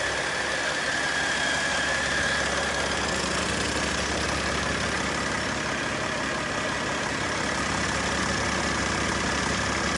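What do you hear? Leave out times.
Caterpillar C12 inline-six diesel engine running steadily at idle, with a steady high whine over the engine note.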